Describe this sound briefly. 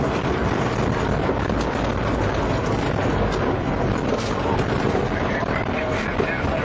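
Steady noise inside the cabin of a Hagglund tracked all-terrain vehicle: the running vehicle's engine and running gear, with a few short knocks and rattles and passengers' chatter mixed in.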